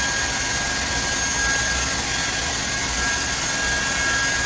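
Handheld hair dryer blowing steadily, an even rushing noise with a thin, steady whine in it.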